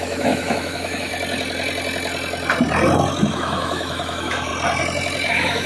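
Diesel engine of a JCB 3DX backhoe loader running steadily, with a few knocks and rattles about three seconds in.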